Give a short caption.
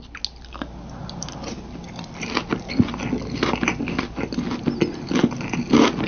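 Close-miked biting and chewing of dakgangjeong, sweet-spicy gochujang-glazed fried chicken pieces, with dense crackly crunching.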